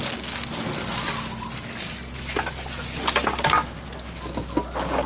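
Light handling noises of cooked rice and its wrapping on a metal tray: soft rustling over a low hum, with a few sharp clicks about three to three and a half seconds in.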